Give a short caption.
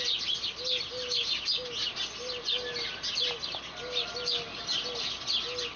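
Songbirds chirping rapidly.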